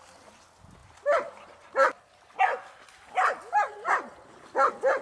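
Dog barking repeatedly, about eight short barks over four seconds, beginning about half a second in.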